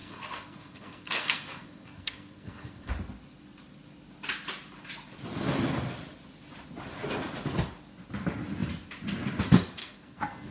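Kitchen handling noises: irregular knocks, thuds and brief rustles, like cupboard doors and items being moved, growing busier in the second half with the sharpest knock near the end, over a faint steady low hum.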